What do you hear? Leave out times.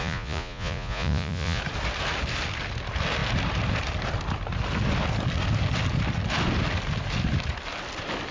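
Wind buffeting the microphone: a gusty low rumble under a steady rushing hiss.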